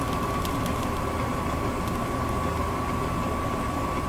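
Transformer soldering gun humming steadily with its trigger held, heating a twisted wire splice before the solder melts.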